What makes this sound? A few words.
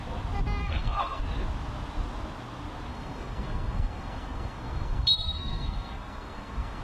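whistle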